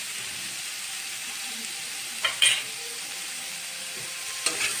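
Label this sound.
frying food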